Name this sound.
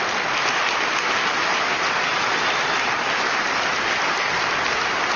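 applause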